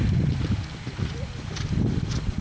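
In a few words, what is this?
horse hooves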